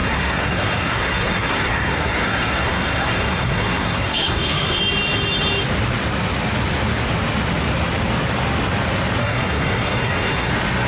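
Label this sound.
jeep engine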